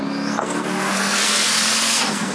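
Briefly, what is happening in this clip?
Twin-turbocharged 5.7-litre LS1 V8 of a 2000 Corvette C5 pulling under throttle.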